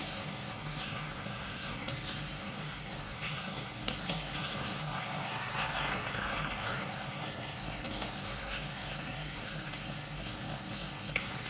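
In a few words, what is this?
animal calls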